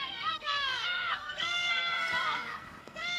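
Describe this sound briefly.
Young, high-pitched voices shouting on a youth football sideline, in two loud bouts.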